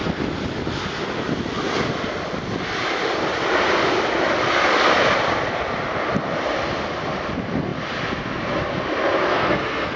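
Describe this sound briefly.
Boeing 757-200 jet engines at takeoff power during the takeoff roll and lift-off, a steady rushing noise with no clear pitch, mixed with wind buffeting the microphone.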